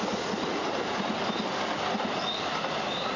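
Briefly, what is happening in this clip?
JR Central electric train passing on the Tokaido Main Line.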